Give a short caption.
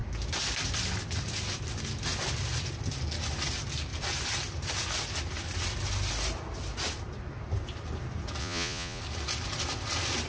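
Packaged goods being handled and rummaged through in an open cardboard box: rustling and crinkling.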